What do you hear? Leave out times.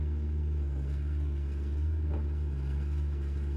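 Volvo EC35 mini excavator's diesel engine idling steadily.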